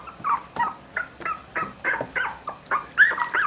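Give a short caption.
A litter of three-week-old Cavalier King Charles Spaniel puppies whimpering and squeaking.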